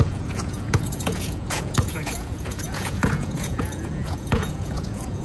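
A basketball bouncing on a hard court: about five sharp bounces at uneven intervals of roughly a second, with fainter knocks in between.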